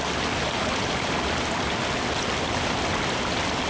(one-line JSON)
{"title": "Black Apple Creek, Bentonville, Arkansas, USA - Black Apple Creek", "date": "2022-04-23 14:11:00", "description": "Recording of Black Apple Creek and two mountain bikes crossing creek where trail passes through it.", "latitude": "36.39", "longitude": "-94.21", "altitude": "386", "timezone": "America/Chicago"}